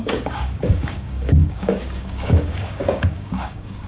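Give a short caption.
Close-miked eating sounds as leaf-shaped candies are picked from a silicone mould and chewed: a series of short clicks and pops.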